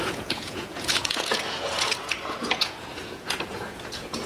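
Eating sounds: food being chewed and bitten, with many short, irregular crunches and clicks.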